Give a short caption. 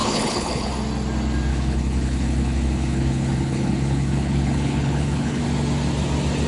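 Class 170 Turbostar diesel multiple unit arriving, its running noise growing louder as it draws into the platform.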